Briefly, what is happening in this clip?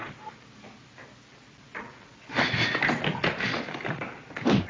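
Fight-scene soundtrack of an early-1930s sound film played over webinar audio.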